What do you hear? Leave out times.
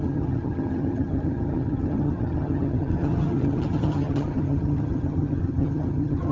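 St. Charles Line streetcar running along its track, heard from on board.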